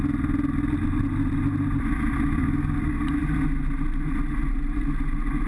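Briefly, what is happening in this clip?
Kawasaki KLR650's single-cylinder engine running steadily at an even trail pace.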